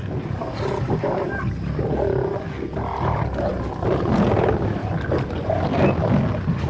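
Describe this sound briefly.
Several lions growling at one another while feeding together at a kill, a continuous uneven low rumble with rougher outbursts.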